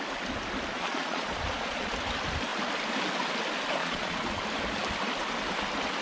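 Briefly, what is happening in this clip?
Shallow river water rushing over a gravel and rock riffle along a bank: a steady, even rush that grows gradually louder.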